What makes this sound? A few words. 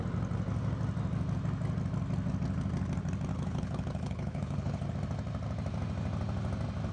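motorcycle engine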